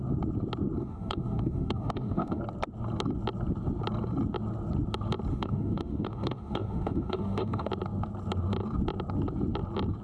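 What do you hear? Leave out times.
Steady low rumble of wind on the microphone and tyres on a rough paved lane while riding a bicycle, with many small clicks and rattles from the bumps.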